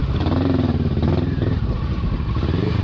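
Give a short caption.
Kawasaki Versys 650's parallel-twin engine running under way at low revs, its note rising and falling with the throttle as the bike rides a rough dirt track.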